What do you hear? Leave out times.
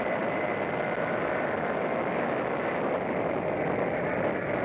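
Toyota Corolla Levin race car's engine running hard at racing speed, heard from inside the cabin with heavy road and wind noise.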